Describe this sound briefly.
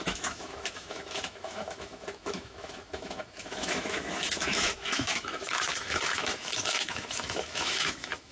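Crinkling and rustling as a wet wipe is handled off-camera.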